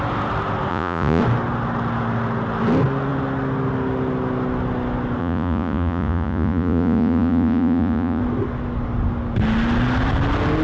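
Sports car engine and exhaust accelerating. The engine note climbs and jumps through two quick gear changes, holds steady for several seconds, then climbs again near the end.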